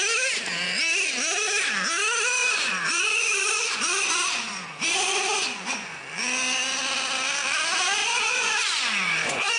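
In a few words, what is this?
RC car engine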